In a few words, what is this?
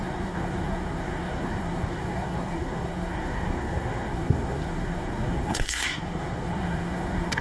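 rifle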